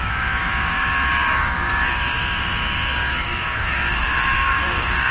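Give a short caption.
Electric hair clippers buzzing steadily while cutting a head down to the scalp, the tone shifting slightly now and then as the blade is pushed across the hair.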